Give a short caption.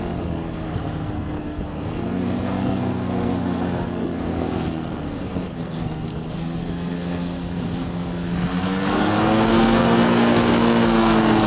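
Rotax 582 two-stroke engine of a Beaver RX550 float ultralight, heard from the open cockpit.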